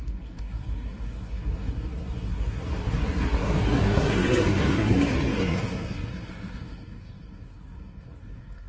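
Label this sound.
diesel locomotive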